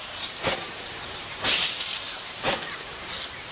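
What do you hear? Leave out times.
Open palm slapping down hard on a padded bag laid on a stack of bricks.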